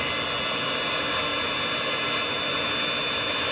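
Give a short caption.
Electric hand mixer running steadily, its beaters churning mashed sweet potato and milk into pie filling. It gives a continuous motor whine with several held high tones.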